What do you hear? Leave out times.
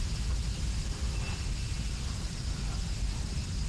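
Outdoor ambience.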